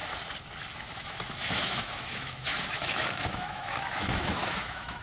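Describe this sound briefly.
Chickens in a farmyard.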